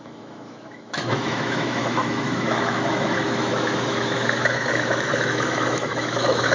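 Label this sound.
dishwasher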